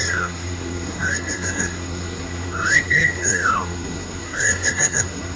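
A pet green parakeet whistling: about four short whistles, some rising and then falling away, others held almost level.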